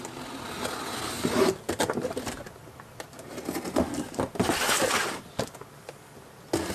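Hands opening a cardboard box: scratching and rubbing at the taped flaps, with scattered clicks and taps and a longer rustling scrape about four and a half seconds in.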